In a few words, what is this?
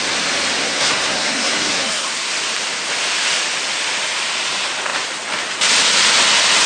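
pouring pellets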